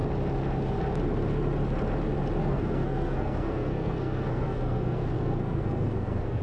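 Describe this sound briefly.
Snowmobile engine running at a steady speed.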